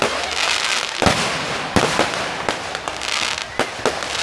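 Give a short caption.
Fireworks display: a fast, irregular series of sharp bangs from bursting shells, with spells of hiss and crackle between them.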